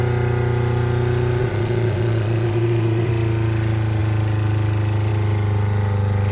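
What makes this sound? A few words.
car engine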